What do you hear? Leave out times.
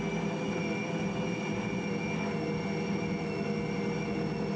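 Tabletop bowl cutter running, its blades chopping salted beef, pork and pork fat into fine sausage forcemeat.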